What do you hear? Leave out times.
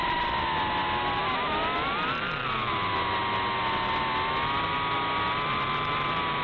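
Reptile Cloud 149 V2 FPV quadcopter's brushless motors and propellers whining loudly, heard from the camera mounted on the drone.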